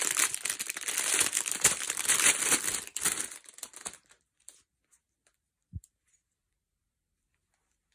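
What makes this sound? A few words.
plastic bag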